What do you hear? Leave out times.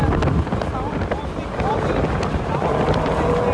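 Motorcycles riding at speed under heavy wind buffeting on the microphone.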